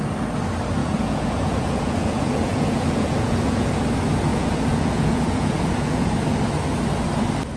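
Steady rushing machine noise in a hub dyno bay, with a low drone underneath from the MK3 Supra's engine. The higher rush cuts off suddenly near the end, leaving only the low drone.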